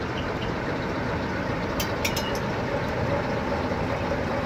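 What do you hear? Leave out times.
A diesel-electric locomotive's engine running steadily as it hauls a container train slowly past.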